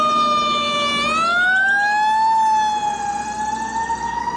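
Fire ladder truck's siren wailing loudly, its pitch dipping slightly and then climbing slowly from about a second in.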